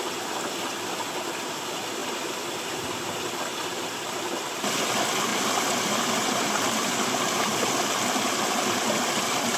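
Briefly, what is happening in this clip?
A low-running mountain burn, water rushing and splashing over rocks as a steady noise. The noise jumps louder or quieter abruptly several times.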